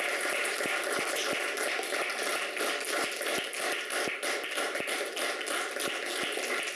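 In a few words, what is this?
applause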